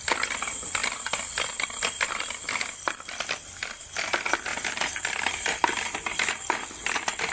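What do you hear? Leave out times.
Hard plastic balls rolling and clattering down the spiral plastic ramps of a ball-drop tower toy: a steady stream of rapid clicks and rattles as balls drop from tier to tier and land at the base.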